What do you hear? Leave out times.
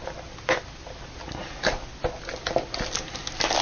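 Plastic wrappers of Bowman baseball card packs crinkling and tearing as the packs are opened and handled, in irregular stretches with a few sharp clicks.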